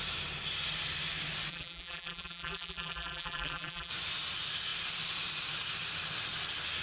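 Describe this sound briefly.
Rice-flour and egg batter sizzling steadily on a hot oiled flat griddle as it is squeezed on in thin lines.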